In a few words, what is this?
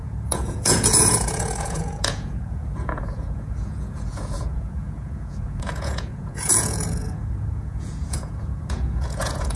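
brass screws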